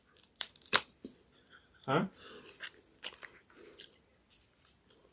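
Boiled shellfish shell being cracked and pulled apart by hand: a few sharp, brief snaps with soft tearing between.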